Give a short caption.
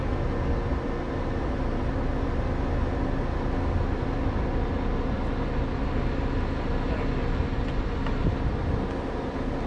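Large vehicle engine running at a steady speed, a constant hum that holds the same pitch throughout.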